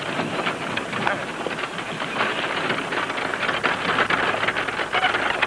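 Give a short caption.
Dense, continuous clatter and scraping of bricks being shifted on a wagon load as it is searched, with many small knocks close together.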